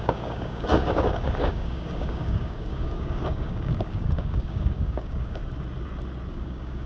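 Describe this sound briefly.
Land Rover Defender's engine running at low revs as it crawls over rock, with sharp knocks and cracks from the tyres on stones.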